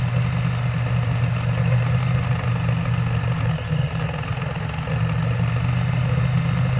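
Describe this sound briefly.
Yamaha Virago XV535's air-cooled V-twin engine running steadily while the motorcycle is under way, with small changes in engine speed.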